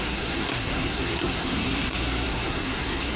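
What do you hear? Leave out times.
Steady hum and hiss of a small aquarium air pump running a sponge filter, with about eight faint, irregular clicks.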